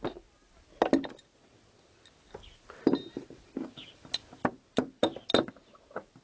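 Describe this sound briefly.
Claw hammer driving a nail into a wooden board of a transitional beehive box to fasten it firmly. A few scattered taps.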